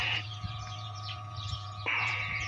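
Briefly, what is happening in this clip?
Birds chirping and calling over a steady low hum.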